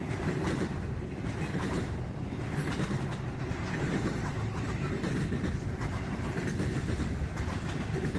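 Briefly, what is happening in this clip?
Intermodal freight train's double-stack well cars rolling past close by: a steady rumble of steel wheels on the rails with repeated clicking of the wheels.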